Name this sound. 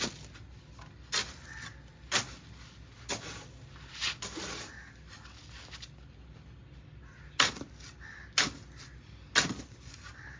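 shovel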